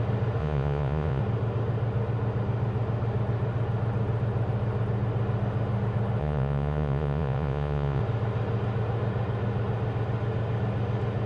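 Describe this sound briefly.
Steady low mechanical hum, a deep drone with a fainter higher tone above it, holding the same pitch and level throughout.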